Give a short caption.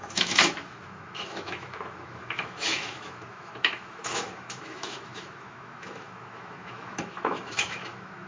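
Chinese cleaver chopping yardlong beans on a plastic cutting board.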